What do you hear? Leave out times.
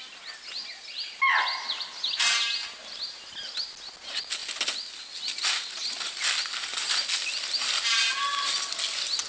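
Wild birds calling.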